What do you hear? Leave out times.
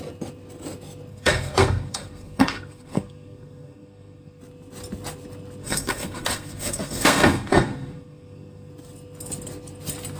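A kitchen knife scraping seeds and stringy pulp out of a halved pumpkin, in irregular bursts of scraping with knocks of the blade and pumpkin against a wooden cutting board.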